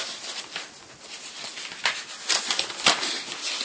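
Large folded paper map being handled and lifted out, the paper rustling with scattered short crackles, more of them in the second half.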